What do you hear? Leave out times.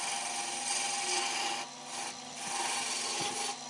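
Wood lathe running with a steady motor hum while a gouge cuts a spinning wooden blank, with a hissing, scraping sound.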